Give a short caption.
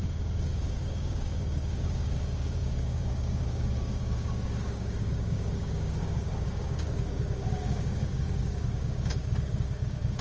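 Harley-Davidson Ultra Classic Limited V-twin engine running as the motorcycle rides along, with wind and road noise.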